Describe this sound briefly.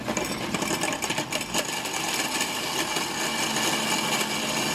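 Small electric grinder running, its blades grinding whole spices (cumin, cloves, bay leaves, a cinnamon stick) into powder.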